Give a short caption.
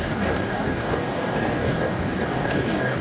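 Blitz chess hall ambience: a steady background hiss of a large playing hall with a faint constant high tone, broken by scattered sharp clicks of chess pieces being set down and chess clocks being pressed.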